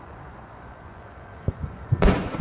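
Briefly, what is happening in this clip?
Fireworks shells bursting overhead.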